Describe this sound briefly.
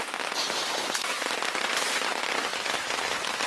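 Steady rain falling, a continuous hiss of drops.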